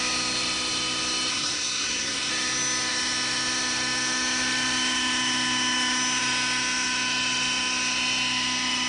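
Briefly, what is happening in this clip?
Radio-controlled Schweizer 300 scale model helicopter spooling up.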